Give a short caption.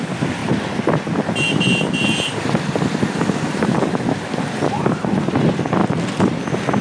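Wind buffeting a microphone held out of a moving bus's window, over the noise of the bus running along the road.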